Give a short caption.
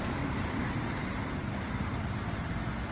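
A motor vehicle going by on the road.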